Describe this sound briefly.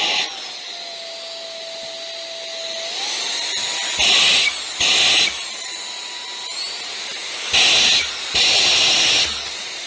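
UMLo S9 cordless stick vacuum's motor running, its whine stepping up and down in pitch as the suction setting is changed, up to its highest power. Short loud rushes of air come in pairs several times.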